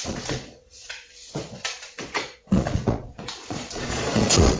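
Goods being packed by hand into a cardboard box: irregular rustling, scraping and knocks as items are pushed and fitted in, with one loud knock about four and a half seconds in.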